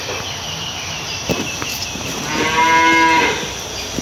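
Dairy cattle mooing: a single call about a second long, a little past halfway through.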